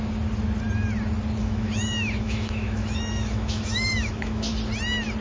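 Kitten meowing: a faint mew about half a second in, then four high-pitched meows about a second apart, each rising and then falling in pitch, over a steady low hum.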